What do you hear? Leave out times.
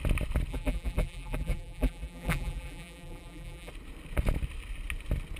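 Mountain bike riding fast down a gravel track: wind on the microphone and low tyre rumble, with frequent rattles and sharp knocks as the bike bounces over stones.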